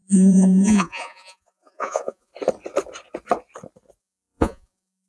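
A tarot deck's cardboard box and cards being handled. A short, loud, steady pitched sound comes about half a second in, then light rustling and tapping, and a single knock near the end.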